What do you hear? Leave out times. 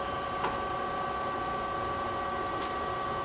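1973 Warner & Swasey No. 5 ram-type turret lathe running with a steady hum and whine, while its levers and handwheels are worked.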